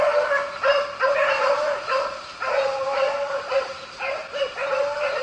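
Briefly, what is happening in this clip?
Beagles baying on a rabbit's trail.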